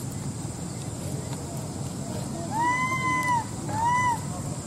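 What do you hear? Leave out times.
Macaque cooing.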